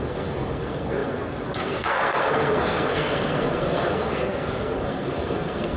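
Background murmur of spectators in a large sports hall, with a sudden loud thud about two seconds in that rings on and fades slowly in the hall's echo.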